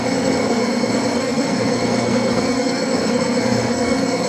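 Metal lathe running steadily, a mechanical hum with a constant high whine over it and no change in speed.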